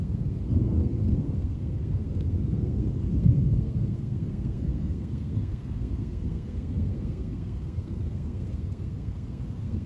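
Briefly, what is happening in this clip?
Thunder rolling over steady rain.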